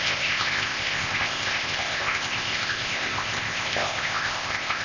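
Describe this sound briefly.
Chicken wings frying in oil in a wok.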